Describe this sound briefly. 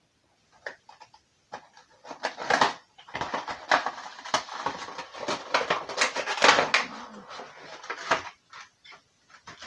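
Funko Pop cardboard box being opened and the vinyl figure pulled from its clear plastic wrap. A few light clicks and taps of cardboard first.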